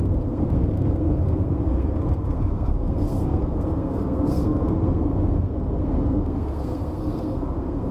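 Cabin noise of a 2020 Toyota RAV4 cruising at highway speed: steady low road and tyre rumble with a steady hum, the 2.5-litre four-cylinder ticking over at low revs in a high gear of the eight-speed automatic.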